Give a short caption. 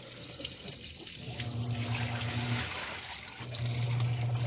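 Panasonic 16 kg top-load washing machine agitating: the motor hums in short on-off strokes as the water and clothes slosh.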